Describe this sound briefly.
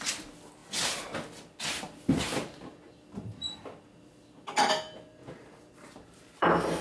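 Kitchen handling sounds: cupboard doors and drawers opening and closing and dishes being set down, heard as a series of separate knocks and clacks.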